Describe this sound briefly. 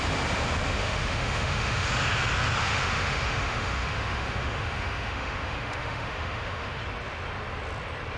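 Airbus A319 airliner's jet engines spooling up to takeoff thrust.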